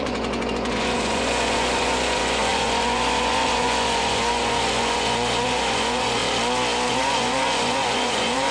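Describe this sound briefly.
Chainsaw cutting into a squared log, its engine note wavering as it works through the wood.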